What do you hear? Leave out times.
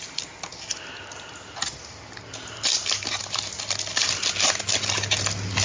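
Plastic wrapper of a 2020 Prizm baseball cello pack crinkling as gloved hands work it open.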